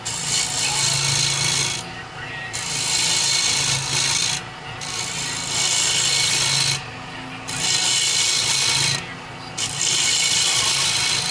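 Turning tool cutting a spinning cherry bowl on a wood lathe, in about five passes of a couple of seconds each with short pauses between them, over the steady hum of the lathe.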